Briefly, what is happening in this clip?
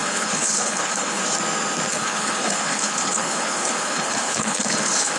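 Computer keyboard typing: scattered single keystrokes.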